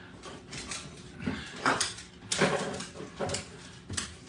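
Seasoning shaker bottles being moved about and knocked together while being dug out of a kitchen cabinet: a string of light, irregular clacks and knocks.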